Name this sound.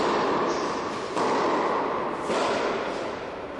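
tennis ball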